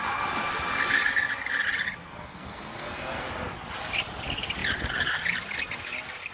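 BMW E36 Compact drifting: engine running under throttle while its tyres squeal in two spells as the car slides sideways, the first about half a second in and the second around four and a half seconds in. The sound cuts off abruptly near the end.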